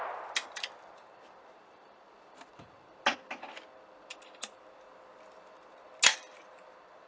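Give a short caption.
Break-action 12-gauge single-barrel shotgun with a 9mm adapter insert: sharp metallic clicks and clanks of the action being opened, worked and loaded.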